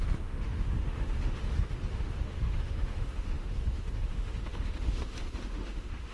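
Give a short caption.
A mountain bike ridden fast down a dirt jump trail, heard through a GoPro action camera's microphone: a steady heavy rumble of wind buffeting and tyre noise, with rattles and knocks from the bike over the bumps. There is a brief lull.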